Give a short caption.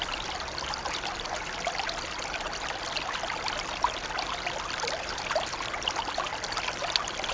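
Shallow water flowing and trickling in a flooded rice paddy: a steady, even trickle.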